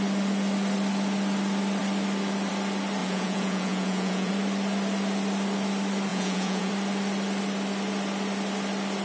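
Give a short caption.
An industrial mixer's lift motor running with a steady hum as it raises the mixing head and beater out of the stainless-steel bowl.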